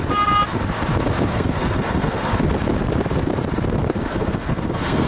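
Steady rumbling wind and road noise from a moving vehicle, with a short horn toot in the first second.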